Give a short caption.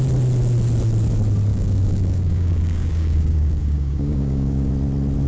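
MV Agusta Brutale 800RR's three-cylinder engine under way, its revs rising and falling with the gears.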